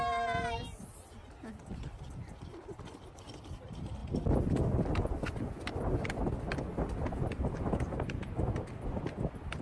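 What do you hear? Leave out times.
Footsteps knocking on wooden boardwalk planks and wooden steps, an irregular run of hollow knocks.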